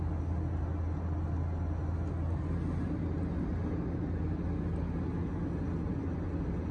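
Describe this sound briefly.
Car driving at steady highway speed, heard from inside the cabin: a low, even rumble of engine and tyres on the road.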